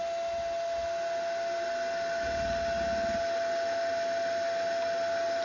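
Three-phase induction motor running on a Delta VFD-E variable frequency drive set to about 14.5 Hz, giving a steady high-pitched electrical whine.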